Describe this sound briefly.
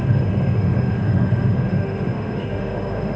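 Yamagata Shinkansen Tsubasa train running steadily, heard from inside the passenger cabin as an even low rumble.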